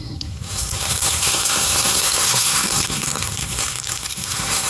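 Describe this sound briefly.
Hands rustling and crackling through dry leaf litter and moss while pulling up a summer porcini mushroom, with tearing as it comes free of the ground.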